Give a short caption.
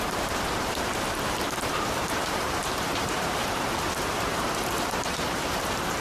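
Steady rain, an even hiss with scattered tiny drop ticks.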